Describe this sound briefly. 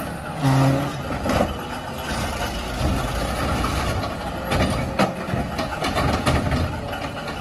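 CNG Peterbilt 520 garbage truck with a McNeilus ZR automated side loader running.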